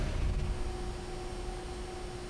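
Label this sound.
diesel engine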